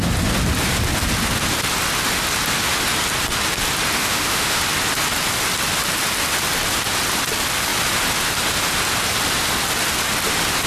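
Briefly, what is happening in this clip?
Steady hiss of rain falling.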